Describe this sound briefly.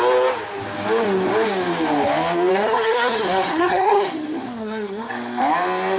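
Racing buggy engine revving hard, its pitch climbing and falling several times as it lifts off and accelerates through a tight corner.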